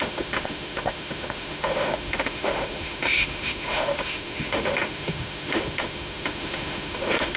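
A pen knocked about on a wooden dresser top by a kitten's paws: scattered, irregular light clicks and taps with faint scuffs, the sharpest about five and a half seconds in and again a moment before the end.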